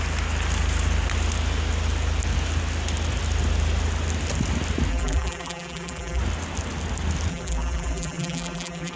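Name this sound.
wind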